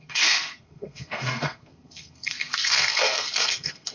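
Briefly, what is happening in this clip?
Trading cards being handled by hand.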